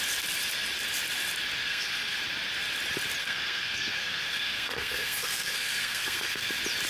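A steady, high-pitched chorus of calling animals, with a short falling chirp about every two seconds and a few faint clicks about five seconds in.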